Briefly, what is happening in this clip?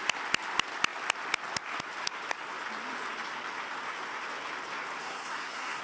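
A large audience applauding.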